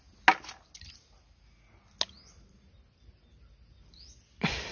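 Two sharp clicks, the first loud and about half a second in, the second fainter just after two seconds. Near the end comes a short splash as a hand stirs the shallow river water.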